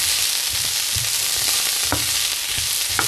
Sound effects > Objects / House appliances
Sizzling food 05
Kitchen cooking sound recorded in stereo. Stirred with wooden spoon.
Cooking, Food, Household, Kitchen